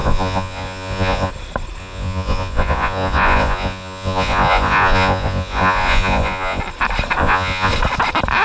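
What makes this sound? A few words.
kayak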